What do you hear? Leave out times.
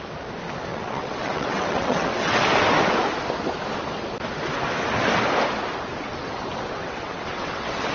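Ocean surf.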